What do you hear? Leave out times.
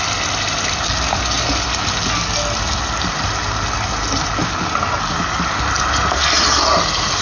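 Small whole rita fish frying in hot spiced masala in a pot, sizzling steadily while a wooden spoon stirs them, with light scrapes and clicks against the pot.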